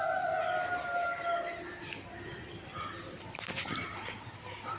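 Cashew nuts deep-frying in hot oil in a wire frying basket, a faint steady sizzle. A faint drawn-out tone sounds over the first two seconds, and a single sharp click comes about three and a half seconds in.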